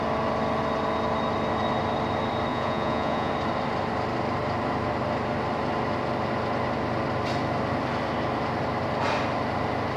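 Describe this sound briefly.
Steady machine drone with several fixed hum tones, the sound of a hydraulic press's power unit (electric motor and pump) running.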